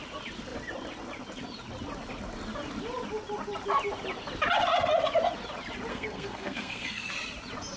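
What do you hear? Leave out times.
A flock of chickens clucking and calling.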